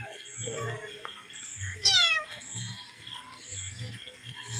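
A cat meows once about two seconds in, a short call that falls in pitch.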